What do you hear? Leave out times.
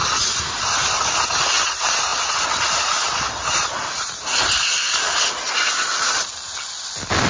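Compressed nitrogen hissing out of a blow nozzle on a hose.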